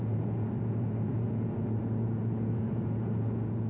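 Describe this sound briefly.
Cabin noise of a Pilatus PC-12 in flight: its single Pratt & Whitney Canada PT6A turboprop and propeller make a steady low drone with rushing air noise, unchanging throughout.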